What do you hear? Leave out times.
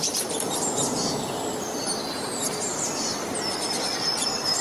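A chorus of small songbirds chirping and trilling, with many quick high chirps overlapping throughout.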